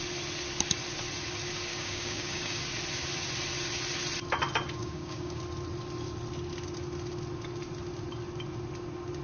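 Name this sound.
frying fish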